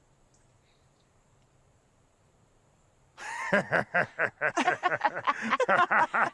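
A faint, quiet pause, then about three seconds in, people break into loud laughter: a quick, rhythmic run of ha-ha pulses that carries on to the end.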